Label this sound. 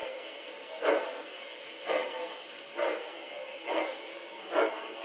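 model train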